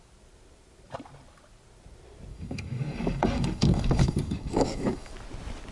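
Handling noise of a fishing rod in a plastic kayak's rod holder: after a couple of small clicks, a cluster of sharp knocks, clicks and scraping about two and a half to five seconds in as the rod is worked and lifted from the holder.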